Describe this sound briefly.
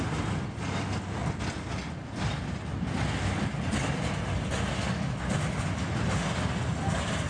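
Freight train of bulkhead flatcars loaded with steel slabs rolling past.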